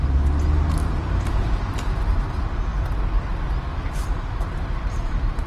all the mornings of the ... - feb 7 2013 thu
Maribor, Slovenia, 7 February 2013, 07:40